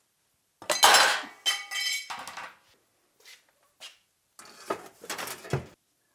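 Steel clattering and clanking in two bouts: one about half a second in, and a second from about four to five and a half seconds in.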